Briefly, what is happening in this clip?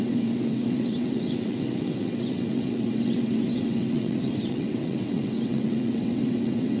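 Outdoor ambience: a steady low hum.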